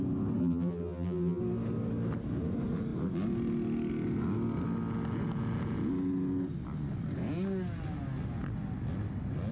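Several motocross bikes running at once, their engines at different steady speeds overlapping, with throttle blips that rise and fall in pitch, one about halfway through and another near the end.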